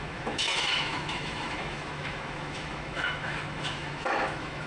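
Metal spoon clinking and scraping inside a metal pressure cooker as boiled vegetables are scooped out: a few separate clinks, the loudest one about four seconds in.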